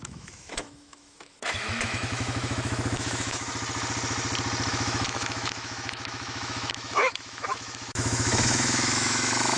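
2006 Suzuki Eiger 400 ATV's single-cylinder four-stroke engine running with a steady pulse as the quad is ridden. It comes in abruptly about one and a half seconds in after a quieter opening, and is a little louder near the end.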